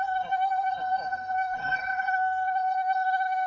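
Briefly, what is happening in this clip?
Federal Signal 2001-130 rotating warning siren sounding a steady tone at a level pitch.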